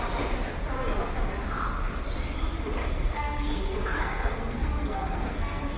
Taichung Station, Taiwan - soundwalk
From the station hall through the underground passage to the station platform, Railway construction noise, Station broadcast messages, Zoom H4n+ Soundman OKM II